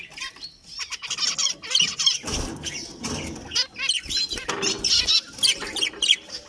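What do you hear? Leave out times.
Several caged zebra finches calling, many short calls one after another throughout, mixed with wing flutters as the birds move about.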